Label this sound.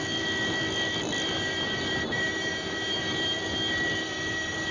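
vehicle horn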